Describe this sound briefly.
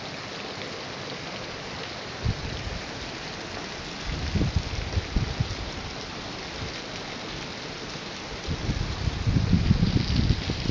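Heavy rain falling steadily.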